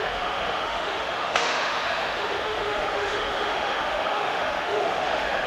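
Steady stadium crowd noise from a football match broadcast, with a single sharp knock about one and a half seconds in.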